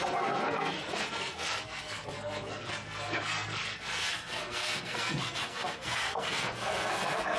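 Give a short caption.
Repeated rough scraping strokes of a hand tool working wood, with short knocks mixed in throughout.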